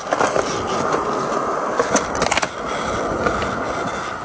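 Skateboard wheels rolling steadily over smooth concrete, with a few sharp clacks, most of them bunched together about two seconds in.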